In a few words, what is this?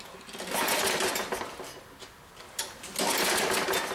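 lawn mower engine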